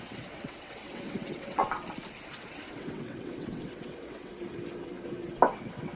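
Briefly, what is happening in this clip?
A knife cutting and scraping boiled lamb off the bone over a large metal tray.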